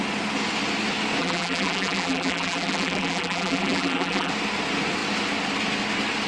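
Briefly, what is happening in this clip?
HO scale Life-Like Proto 1000 Southern Pacific NW-2 model diesel switcher and its freight cars running along the track.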